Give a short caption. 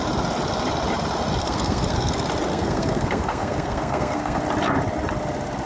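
Caterpillar hydraulic excavator's diesel engine running steadily under load while it digs and loads earth into a dump truck.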